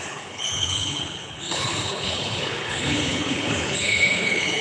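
Sports shoes squeaking on a badminton court mat as players shuffle and walk: several short, high squeaks, with the dull knock of footsteps underneath.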